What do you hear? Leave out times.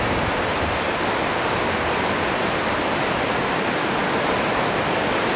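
Distant ocean surf heard from a clifftop overlook: a steady, even wash with no single wave breaking out.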